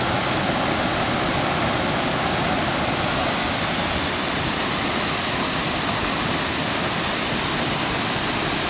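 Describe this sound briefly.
Dainthlen Falls, a waterfall pouring over rock ledges, making a loud, steady rush of falling water that does not change.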